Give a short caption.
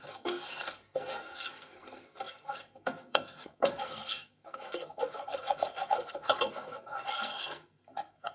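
A wire whisk scraping and clicking against a stainless steel saucepan as flour is beaten into melted butter to make a roux.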